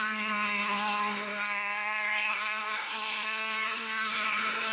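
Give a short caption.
Small 26cc Zenoah two-stroke petrol engine with a tuned pipe driving an RC jet boat at speed, its note rising and falling as the throttle changes.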